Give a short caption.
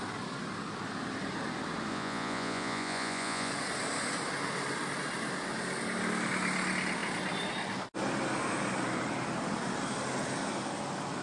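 Traffic on a busy multi-lane road: buses, jeepneys and cars driving past with a steady wash of engine and tyre noise.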